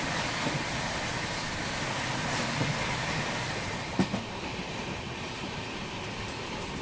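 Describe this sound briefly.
Passenger train running, heard from an open coach door: a steady rumble of wheels on rail with rushing air.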